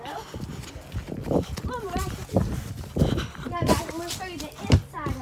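Children calling out in short high-pitched shouts among footsteps running over dirt and grass and knocks of a handheld phone, with a sharp thump about five seconds in.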